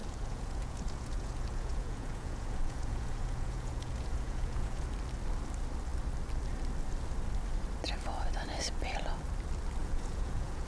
light snow, spoken words and whisperings, wind, snowflakes ...